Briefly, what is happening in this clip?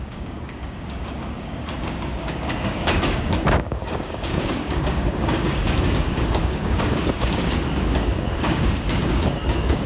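New York City Subway R160A-1 train pulling into an elevated station.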